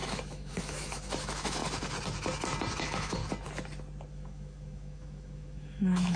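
A plastic bag of rice flour crinkling as a plastic measuring scoop digs into it and scrapes through the flour, with many small scratchy clicks and taps. The crinkling dies down for a couple of seconds past the midpoint, then picks up again near the end.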